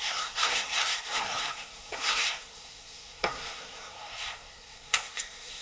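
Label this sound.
griddle spatula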